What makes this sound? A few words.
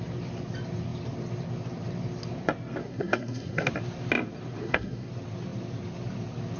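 pliers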